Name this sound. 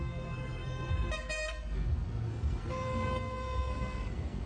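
road traffic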